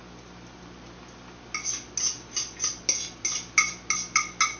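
Metal spoon clinking and scraping in a serving bowl while stuffing is scooped out: a quick run of sharp clinks, about four a second, each with a short ring, starting a little under two seconds in.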